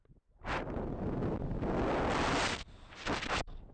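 Wind rushing over an action camera's microphone as a rope jumper swings at speed through the arc of a rope jump. It is very loud for about two seconds, then comes again as a shorter gust near the end.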